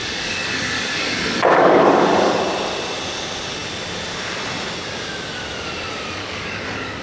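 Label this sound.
struck saw blade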